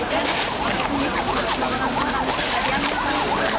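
Fast warbling siren, its pitch sweeping up and down several times a second, over a steady low rumble and voices.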